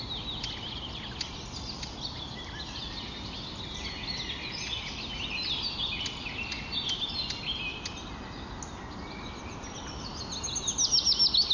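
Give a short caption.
Songbirds chirping.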